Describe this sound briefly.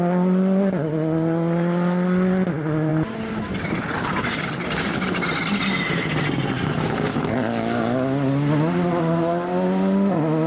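Rally cars' engines revving hard and shifting up through the gears as they pass, over several cuts from car to car. The pitch climbs and drops sharply again and again.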